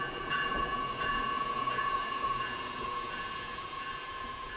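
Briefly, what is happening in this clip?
Metra Electric bi-level electric train braking to a stop beside the platform. Wheels click over rail joints at a slowing rhythm.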